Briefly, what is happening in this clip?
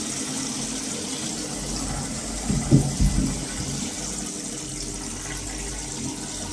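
Arctic L800TA washing machine taking in water for a wash: a steady hiss of water running into the tub.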